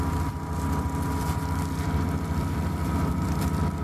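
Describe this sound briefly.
Compact tractor engine running steadily under load, driving a front-mounted flail mower with a steady whine, and irregular cracking as the flails shred dry reeds and scrub.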